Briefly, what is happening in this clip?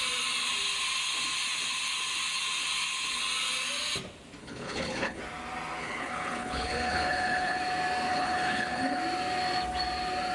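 Haas Mini Mill CNC vertical machining center running under power: motor whines that rise and fall in pitch over and over above a steady mechanical hum.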